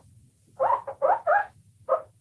Squeaking Guinea Pigs
Squeaking sounds of guinea pigs
guinea, pig, pigs, sound, squeak, squeaking, squeal, squealing